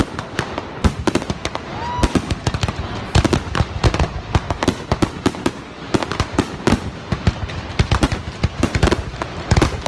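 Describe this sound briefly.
Fireworks display: a rapid, continuous barrage of bangs and crackles from aerial shells bursting overhead, starting abruptly and going on without a break.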